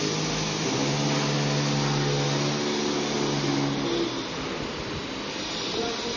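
A steady mechanical drone: broad hiss with a low motor-like hum that holds for a few seconds and fades about four seconds in.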